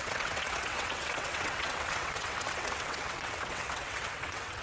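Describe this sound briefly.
An audience of schoolchildren applauding.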